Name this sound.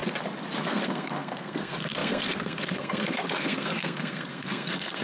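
wiring loom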